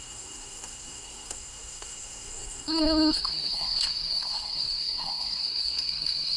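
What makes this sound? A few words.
insects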